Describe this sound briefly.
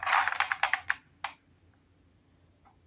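Hard plastic clicking and rattling from a cat treat puzzle as a cat paws at its pegs: a couple of single clicks.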